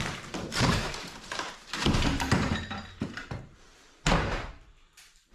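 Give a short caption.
Tiled wall sheeting being pulled and broken off a steel stud frame, pieces and rubble falling: a handful of loud, irregular breaks and impacts with short gaps between.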